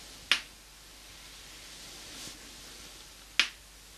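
Two sharp finger snaps about three seconds apart, picked up by a close binaural microphone, with a soft swish of hands moving between them.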